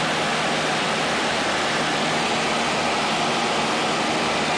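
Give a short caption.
Cessna 152's four-cylinder Lycoming O-235 engine and propeller droning steadily in flight, heard inside the cabin along with the rush of the airflow over the airframe.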